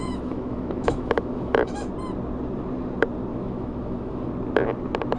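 Dog chewing a squeaky ball toy: the toy squeaks in short bursts at the start and again about two seconds in, with sharp clicks of chewing between.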